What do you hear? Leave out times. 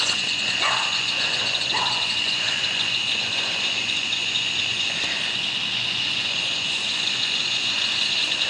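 Steady night chorus of calling animals.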